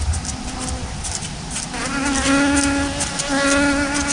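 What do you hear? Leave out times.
Honeybees buzzing around a swarm cluster on a branch.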